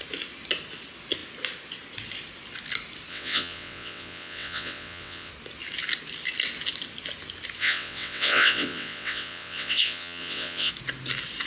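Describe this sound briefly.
Close-miked mouth sounds of a person eating fresh strawberries: bites and chewing in short bursts.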